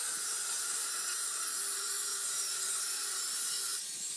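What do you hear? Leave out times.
A few sharp metallic clinks.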